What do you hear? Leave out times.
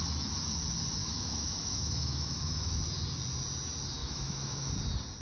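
Steady high-pitched chirring of insects on a summer evening lawn, with a low rumble underneath.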